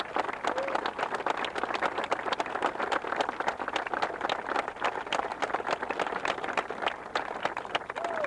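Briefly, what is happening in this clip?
A crowd of spectators applauding, a dense and steady patter of many hands clapping.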